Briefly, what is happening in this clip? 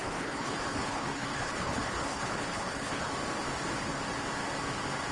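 Radio-control FPV aircraft's motor and propellers running steadily under a heavy rush of wind, as picked up by its onboard camera.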